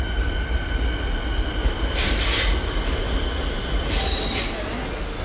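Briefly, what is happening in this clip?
Siemens Nexas electric train: a steady two-tone high whine over a low rumble.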